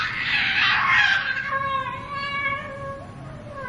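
A six-month-old baby's long, high-pitched vocalization: breathy at first, then a held, steady note of about two seconds.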